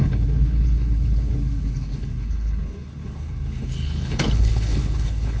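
Low rumble of a car driving slowly, heard from inside the cabin; it dips briefly about halfway through and picks up again.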